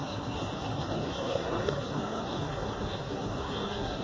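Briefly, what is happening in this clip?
Steady background noise with faint, scattered bird chirps.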